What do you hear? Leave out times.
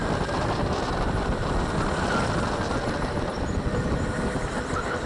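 Electric go-kart running at speed: the motor's whine rises and falls with speed over a steady rushing noise, with tyre squeal through the corners.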